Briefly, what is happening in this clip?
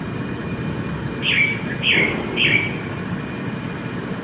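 Male Japanese thrush singing.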